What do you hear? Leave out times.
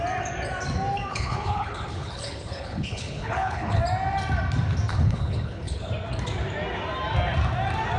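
Basketball game in a gym: the ball bouncing on the hardwood and players and spectators shouting, echoing in the hall.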